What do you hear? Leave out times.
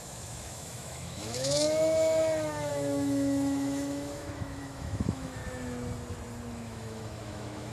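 Radio-controlled floatplane taking off from water. A faint rushing builds as it skims the surface.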